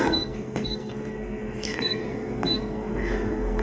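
An office copier's touchscreen gives a few short, faint high beeps and light taps as its on-screen setting buttons are pressed. A faint steady hum runs underneath.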